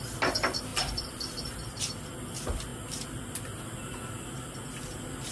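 A few light knocks and clicks from fishing tackle being handled on a raft deck, the loudest about half a second in and a low thump near the middle, over a steady low background hum. Insects chirp faintly and fade out about one and a half seconds in.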